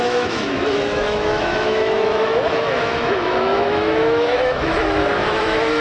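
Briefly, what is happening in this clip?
Racing car engines on track at full throttle, several at once, their notes climbing in pitch through the gears and dropping as cars pass.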